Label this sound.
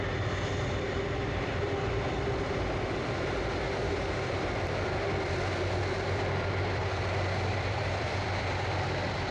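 jet engine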